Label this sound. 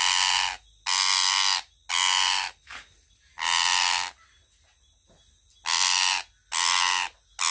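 parakeet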